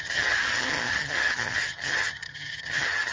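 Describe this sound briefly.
Jet ski engine revving up and down over and over as it runs across choppy water, with water spray rushing and splashing around the hull.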